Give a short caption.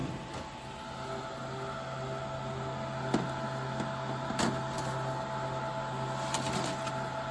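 HP ProLiant DL580 G4 server fans humming steadily while the CPU module is handled and slid into the chassis, with a few sharp clicks and knocks.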